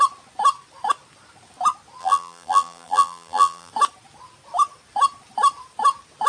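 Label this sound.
waterhen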